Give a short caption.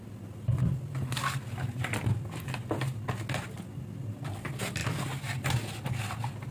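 Hands rubbing and patting a fish-sauce and spice marinade into the skin of a raw whole chicken.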